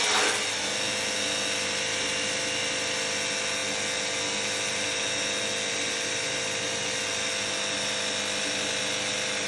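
A 20-volt cordless battery pressure washer switches on about a third of half a second in, then its motor and pump run steadily and loud.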